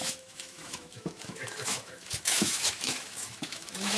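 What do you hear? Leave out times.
Gift wrapping paper being torn and crinkled as presents are unwrapped, in repeated short rustling rips.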